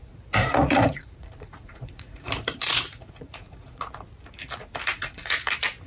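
Cooked lobster shell being cracked and pulled apart by hand: irregular sharp cracks and crackles, in clusters about a second in, near three seconds, and again between five and six seconds.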